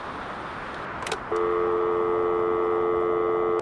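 Telephone dial tone: a click, then a steady two-note tone lasting about two seconds, cut off by another click.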